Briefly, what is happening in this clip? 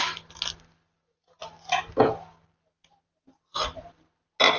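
Thick spiced tomato sauce with fish bubbling and popping in a frying pan as it simmers down to reduce.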